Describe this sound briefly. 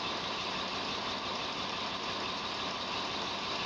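Diesel locomotive No. 4303's engine running steadily at close range, a loud low hum with a fast, even pulse.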